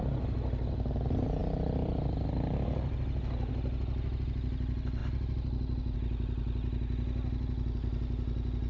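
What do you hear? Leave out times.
KTM 1190 Adventure R's V-twin engine running on the move, its note rising and falling several times as the rider accelerates and shifts gears.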